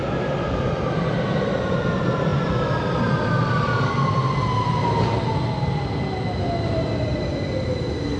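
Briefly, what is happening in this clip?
London Underground tube train arriving and departing.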